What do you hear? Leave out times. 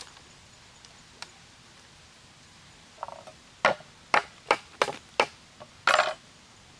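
Papery crackle of garlic skins being peeled by hand.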